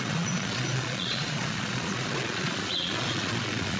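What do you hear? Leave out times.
Outdoor street background noise.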